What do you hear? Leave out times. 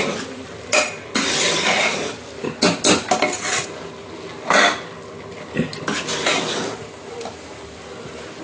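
A metal spoon stirring and scraping thick grated-carrot halwa in a pressure cooker, with sharp clinks as it strikes the pot's metal side.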